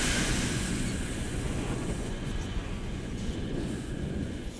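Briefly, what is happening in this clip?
Airflow buffeting a camera microphone in paraglider flight: a loud, steady low rush of wind with short gusts.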